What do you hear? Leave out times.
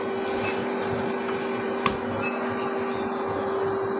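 Steady hum of a supermarket freezer case's refrigeration unit: one constant tone over a fan-like hiss.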